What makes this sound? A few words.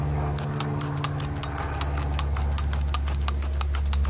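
felting tool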